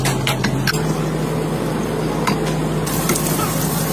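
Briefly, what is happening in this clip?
Fish steak frying in hot oil in a pan, sizzling, with scattered clicks of utensils against the pan.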